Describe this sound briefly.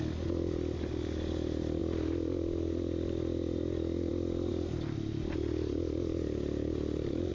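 Enduro motorcycle's engine running steadily at riding speed, heard from on the bike.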